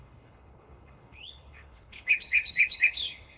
Berlin, Luisengärten - Kreuzberg nightingale
Berlin Kreuzberg, Luisengärten, nightingale. did not expect one here. this little gras land (former berlin wall area) will probably disappear soon because of a housing project.
Berlin, Germany, 15 May 2011, ~01:00